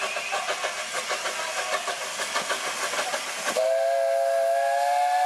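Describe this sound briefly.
Narrow-gauge steam tank locomotive Superior working toward and past, its exhaust chuffing in quick, even beats.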